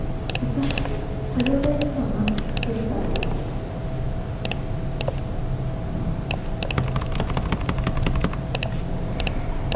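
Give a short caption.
Typing on a laptop keyboard: faint, irregular key clicks.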